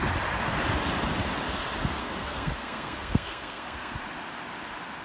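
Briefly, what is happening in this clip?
Small waves breaking and washing up a sandy beach.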